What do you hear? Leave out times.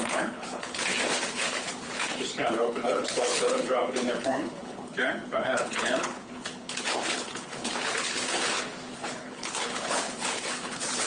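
Scattered light clicks, knocks and rustling from plastic containers, scoops and bags of shake ingredients being handled on a counter, with voices talking in the background. A faint steady hum runs underneath.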